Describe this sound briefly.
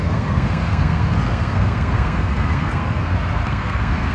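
Steady noise of motorway traffic, with wind buffeting the microphone.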